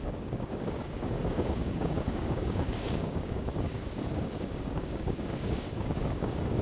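Wind buffeting the microphone aboard a ship under way: a steady, low rushing noise with no distinct tones.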